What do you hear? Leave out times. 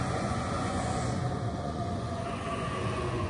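Sydney Trains double-deck electric train running past on the track: a steady rumble of wheels on rail with a motor whine that slowly falls in pitch.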